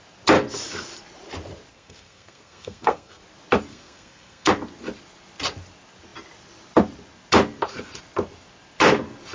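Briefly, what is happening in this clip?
Cleaver chopping through a large, hard winter squash and striking the cutting board, in sharp separate knocks.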